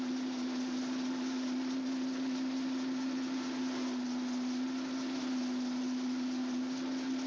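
Electric shoe-repair finishing machine running: a steady motor hum with an even whirring hiss from its spinning wheels.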